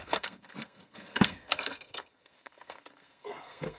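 Metal tripod and camera gear clinking and knocking as they are lifted out of the back of a van: a quick run of sharp clanks over the first two seconds, the loudest about halfway, and another brief knock near the end.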